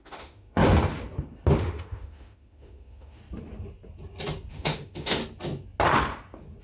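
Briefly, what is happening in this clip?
Gunshots at uneven intervals: about five loud shots, with several fainter ones between them.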